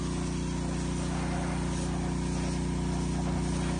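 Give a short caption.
A machine running continuously, with a steady low hum under a noisy whine.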